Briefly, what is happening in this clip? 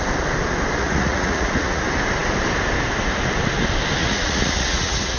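Ocean surf breaking and washing up a sand beach.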